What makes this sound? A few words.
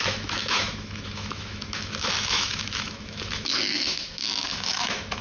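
parcel packaging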